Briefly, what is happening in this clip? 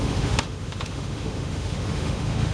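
Rockster R1100 mobile impact crusher running while it crushes and screens gravel: a steady engine hum under the rattle of stone on the conveyors, with a few sharp clicks. The sound jumps abruptly in level several times as the shots change.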